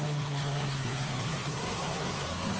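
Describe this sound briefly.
Several full-size demolition derby cars' engines revving up and down together as the cars push and ram, with occasional crashes of metal on metal.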